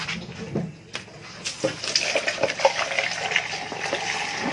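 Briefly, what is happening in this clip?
Water poured from a plastic dipper over a muddy sponge filter pad and splashing onto a concrete floor, with the sponge squeezed and wrung so water sprays off it: the filter medium being rinsed clean of mud.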